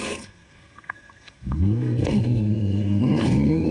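A cat growling low and steadily while guarding its food, starting a little under two seconds in, after a short hiss that ends about half a second in.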